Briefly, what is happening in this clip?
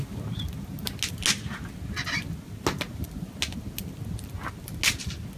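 Wood campfire crackling.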